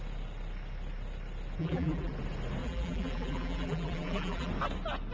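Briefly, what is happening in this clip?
A steady drone of an engine or heavy machinery running with a low hum.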